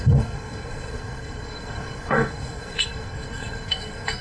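Cast zinc Pelton wheel buckets handled on a wooden workbench. There are two dull knocks near the start, a sharper knock about halfway, then a few light metallic clinks as the broken bucket pieces touch.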